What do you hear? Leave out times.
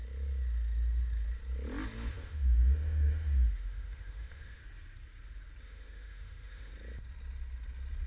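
Dirt bike being ridden along a wet trail, heard from the rider's own camera.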